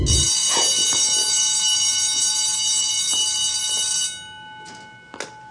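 Electric school bell ringing loudly and steadily for about four seconds, starting suddenly and cutting off; a few faint taps follow.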